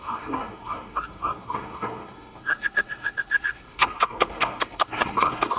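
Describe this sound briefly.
Puppies whining and yipping in a run of short, high-pitched whimpers.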